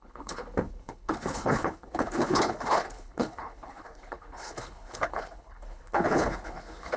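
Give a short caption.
Cardboard box and packing being handled: irregular scraping, rustling and knocks as an RC truck is lifted out of its box and set down on a table.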